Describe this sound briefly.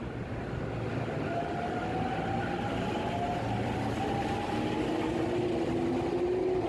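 JR East E231-0 series electric train pulling out and accelerating past: the VVVF inverter and traction motors whine in several tones rising slowly in pitch over steady wheel-on-rail rumble.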